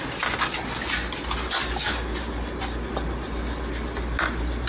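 Scattered light clicks and taps as a turkey in a disposable aluminium roasting pan is brushed with a basting brush on an open oven rack, with two sharper clicks, one a little under two seconds in and one near the end.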